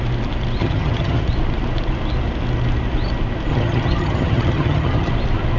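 English Electric Class 37 diesel locomotive approaching with its engine running steadily, a deep drone that grows slightly louder as it nears.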